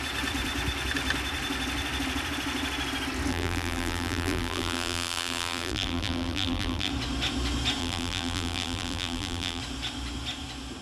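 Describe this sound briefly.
VzBoT 330 3D printer running a print at speed.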